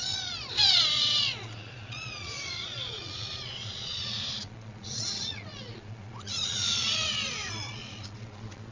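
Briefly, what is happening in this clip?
Foster kittens mewing repeatedly: about a dozen high-pitched cries, each falling in pitch, several overlapping at times.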